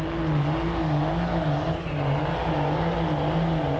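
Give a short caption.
Dodge Ram pickup's Cummins diesel engine running hard under load as it pulls the sled.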